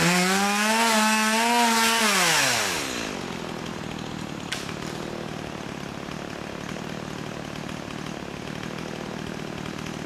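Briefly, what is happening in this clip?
Two-stroke chainsaw revving in several short blips.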